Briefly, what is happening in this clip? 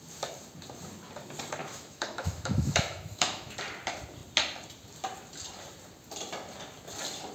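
Sheep shuffling and feeding in a pen of wooden troughs and dry fodder, with irregular light clicks and rustles.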